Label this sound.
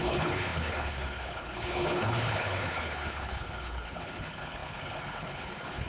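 car engine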